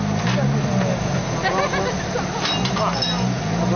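A vehicle engine idling steadily, its low hum constant, with voices faint in the background.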